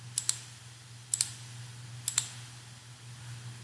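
Three faint double clicks of a computer mouse, about a second apart, over a faint steady low hum.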